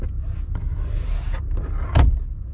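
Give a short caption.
Inside a pickup's cabin, a series of sharp clicks and knocks as interior lids, latches and trim are handled.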